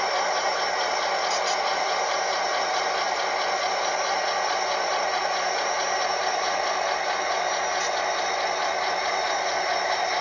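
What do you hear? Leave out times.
Model train rolling along a layout: a steady engine-like drone with a rattle.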